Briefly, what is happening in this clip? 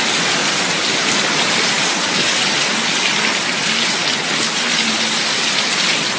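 Heavy rain pouring steadily as an even hiss.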